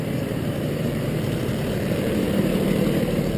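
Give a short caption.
Truck engine idling steadily, its revs unchanged because the jetter's throttle switch gives no momentary up or down.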